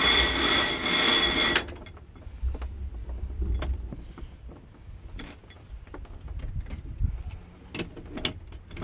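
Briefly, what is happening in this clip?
Sailboat cabin-top winch on a Dufour 34 being cranked to hoist the jib.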